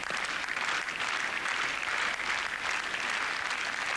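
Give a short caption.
Tennis crowd applauding after a point is won with a forehand.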